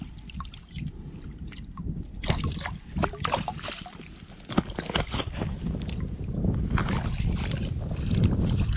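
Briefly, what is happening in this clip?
Water splashing and sloshing as a rainbow trout is handled in a landing net held in shallow water, with many short irregular splashes.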